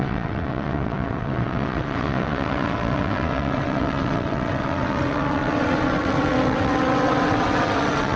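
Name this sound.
powered parachute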